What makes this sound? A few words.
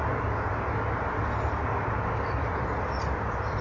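birds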